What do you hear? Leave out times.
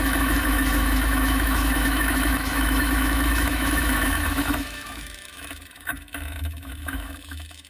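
Yamaha Banshee ATV's big-bore 421 twin-cylinder two-stroke engine running at fairly steady revs, with a heavy low rumble.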